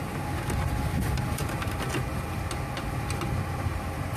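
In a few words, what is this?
screwdriver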